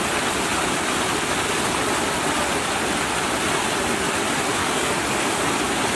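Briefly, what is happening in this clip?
Water pouring over a small spillway ledge and splashing into the pool below, a steady, unbroken rush.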